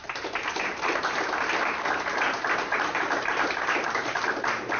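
Audience applauding, a dense patter of many hands clapping that builds up over about the first second and then holds steady.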